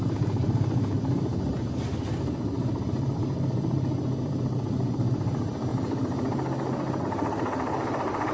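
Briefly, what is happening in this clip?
Helicopter engine and rotor noise: a steady low drone.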